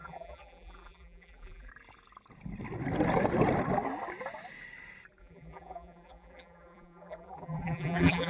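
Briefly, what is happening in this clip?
Scuba diver breathing underwater through a regulator.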